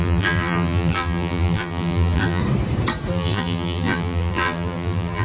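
Flat steel spatulas clanking and scraping on a large flat iron tawa griddle as taka tak (kata kat) meat is chopped and gathered, a sharp ringing clink about every half second. This clatter is the sound the dish is named for. A low, steady background noise runs underneath.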